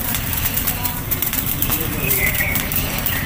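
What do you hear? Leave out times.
Dry brush fire burning, with scattered sharp crackles and pops from the burning twigs and stalks.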